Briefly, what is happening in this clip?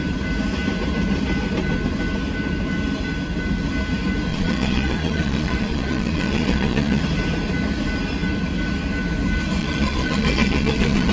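Empty coal cars of a freight train rolling past with a steady clatter of wheels over the rail joints. A faint steady high tone runs underneath.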